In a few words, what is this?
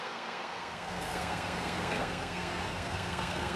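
crane engine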